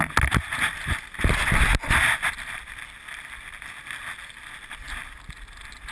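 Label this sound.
camera handling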